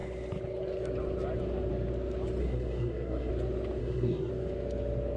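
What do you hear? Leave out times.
A fishing boat's engine running at a steady pace.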